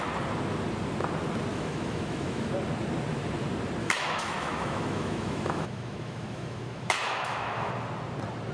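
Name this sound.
softball bat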